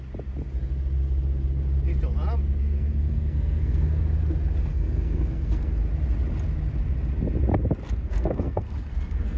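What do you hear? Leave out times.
Car engine droning steadily as it drives over desert sand, heard from inside the cabin with a few short knocks and bumps.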